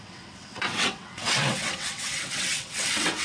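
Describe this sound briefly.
Aluminium pot lid scraping and clinking against the pot's rim as it is gripped with a cloth and lifted: a few short scrapes with a slight metallic ring.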